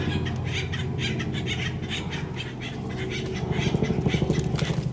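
Steller's jay giving harsh, rapidly repeated squawks, loudest about four seconds in, over a steady low hum.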